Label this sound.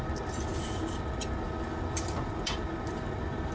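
kitchen hum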